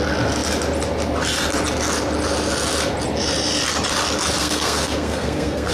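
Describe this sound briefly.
A cat scratching and rustling at a toy.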